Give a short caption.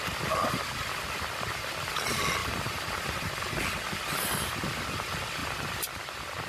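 Steady rushing noise inside a car cabin, with a few faint clicks now and then.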